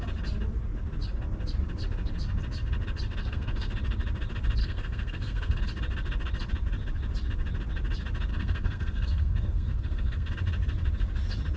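Mother dog panting steadily over her nursing newborn puppies, with a steady low rumble underneath.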